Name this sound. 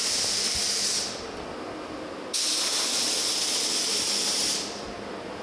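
spray gun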